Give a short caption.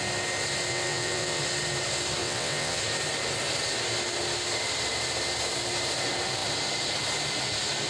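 Airbus A320's jet engines running at taxi thrust: a steady whine over a strong, even hiss.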